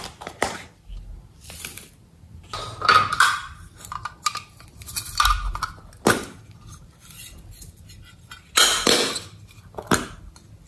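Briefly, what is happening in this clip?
Small hard-plastic slime containers being handled and opened: irregular sharp clicks and snaps of plastic lids, with a few longer noisy bursts.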